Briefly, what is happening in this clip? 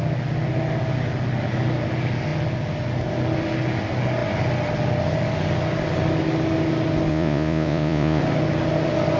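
Grand Trunk Western EMD SD40 diesel locomotives, with turbocharged 16-cylinder 645 engines, running with a steady drone.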